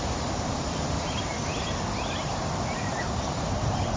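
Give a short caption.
Outdoor ambience: birds chirping briefly now and then over a low, steady rumble.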